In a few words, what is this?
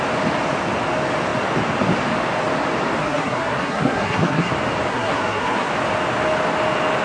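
jet airliner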